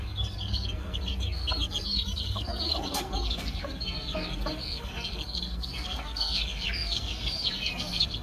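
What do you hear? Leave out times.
A brood of Aseel chicks peeping without pause, a dense stream of short, high chirps, with a few low clucks from the mother hen among them.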